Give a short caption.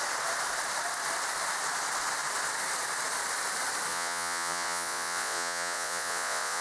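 Several Lionel O-gauge toy trains running on three-rail track at once: a steady whirring, rattling hiss of wheels and motors.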